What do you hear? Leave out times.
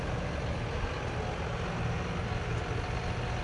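John Deere 6215R tractor's 6.8-litre six-cylinder diesel engine running steadily.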